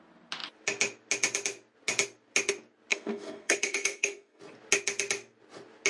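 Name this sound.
hammer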